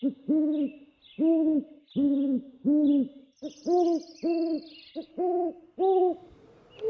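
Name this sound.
owl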